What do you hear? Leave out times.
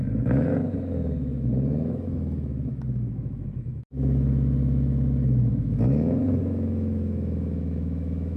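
Performance car engine being driven hard, its pitch climbing and dropping again and again through the gears.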